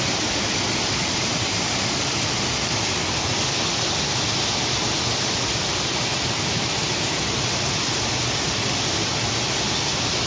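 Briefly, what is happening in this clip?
Waterfall pouring over rock ledges: a steady, even rush of falling and splashing water.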